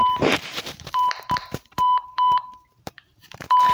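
Walkie-talkie key beeps as its buttons are pressed to change the channel: five short beeps all of one pitch, two of them close together near the middle, with clicks from the button presses and the radio being handled.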